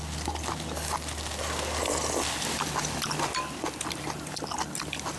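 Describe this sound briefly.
People eating a meal of soup, rice and side dishes: slurping soup from spoons and bowls, chewing, and chopsticks and spoons clicking against ceramic bowls.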